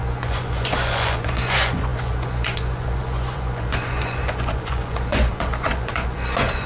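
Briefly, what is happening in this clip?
Plastic snaps of an iBook G4's bottom case clicking as a flat-tip screwdriver pries them loose along the front seam: scattered sharp clicks and taps.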